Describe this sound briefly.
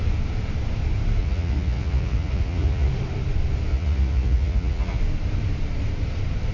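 Volvo B9TL double-decker bus under way, its six-cylinder diesel engine running with a steady low rumble mixed with road noise.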